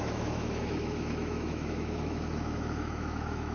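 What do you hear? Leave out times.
Tractor engine running steadily under load as it drives a rotary tiller through a flooded rice field.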